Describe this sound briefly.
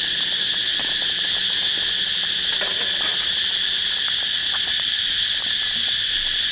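Steady, loud, high-pitched chorus of insects, unchanging throughout.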